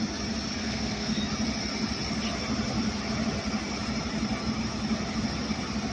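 Cobra-I fire robot's water cannon shooting a high column of water: a steady rushing hiss of the jet and spray, with a steady low hum under it.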